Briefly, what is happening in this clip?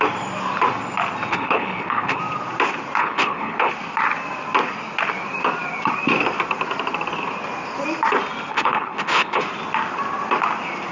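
Table tennis rally.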